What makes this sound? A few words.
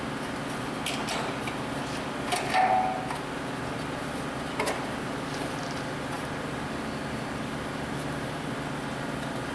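heat shield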